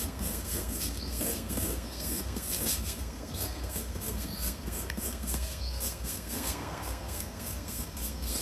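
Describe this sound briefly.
Brustro blue coloured pencil scratching on sketchbook paper in many quick, short strokes, over a steady low hum.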